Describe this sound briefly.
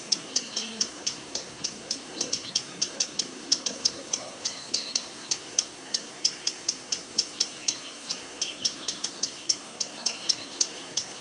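Birdsong.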